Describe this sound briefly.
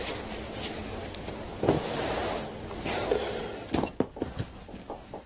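Cloth rustling as clothes are folded and packed into a suitcase.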